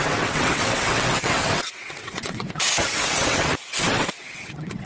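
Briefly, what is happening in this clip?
Angle grinder cutting steel sheet.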